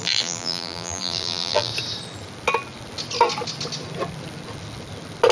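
Metal camping cookware clinking: a small kettle and a metal cup tapped and knocked together in scattered clinks, with the two sharpest clinks near the end.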